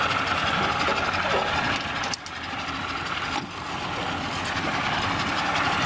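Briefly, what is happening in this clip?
Yamaha tiller outboard motor idling steadily.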